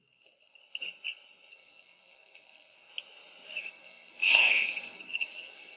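Steady hiss of an old film soundtrack, with a few faint clicks and a brief louder noise about four seconds in.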